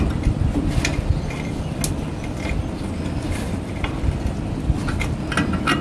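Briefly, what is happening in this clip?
Irregular small metallic clicks and clinks from pliers and steel brake springs and retainers being worked onto the shoes of a drum brake.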